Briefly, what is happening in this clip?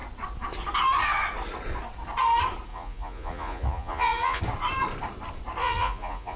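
Chickens clucking.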